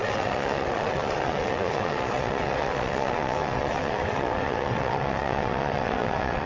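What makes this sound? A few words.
powerboat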